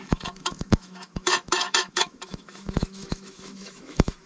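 Irregular clicks and light metallic knocks of a metal battery box being handled and its lid shut, over a faint steady hum.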